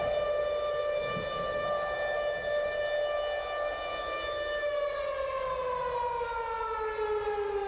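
Civil defense siren wailing on one steady tone, then falling in pitch as it winds down from about five seconds in.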